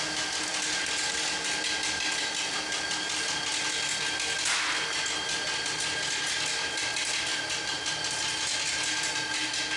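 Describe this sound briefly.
Tee bar roll forming machine running steadily with a few fixed tones.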